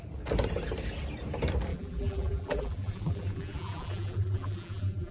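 Automatic sliding doors between the carriages of a passenger train opening and shutting: a loud rush about half a second in, then a motor whine that ends in a click about two and a half seconds in, over the carriage's steady low hum.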